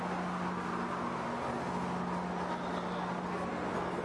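Steady mechanical drone with a constant low hum, holding level throughout.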